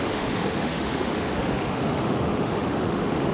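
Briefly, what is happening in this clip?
Ocean surf breaking offshore and washing up a sandy beach.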